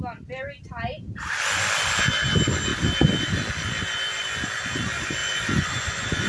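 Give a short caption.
Cordless Porter-Cable reciprocating saw with a wood pruning blade running as it cuts through a pine trunk.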